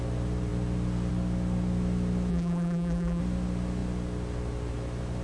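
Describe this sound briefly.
Steady electrical mains hum, one low buzzing tone with several overtones, over a faint even hiss.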